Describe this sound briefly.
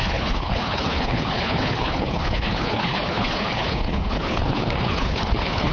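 Water overflowing the Claerwen dam's spillway and cascading down the dam face in a loud, steady rush.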